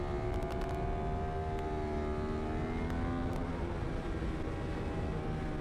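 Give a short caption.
Ducati 916's V-twin engine at track speed, heard from on board the bike: it revs up, drops in pitch at each gear change, falls away as it slows for corners and climbs again.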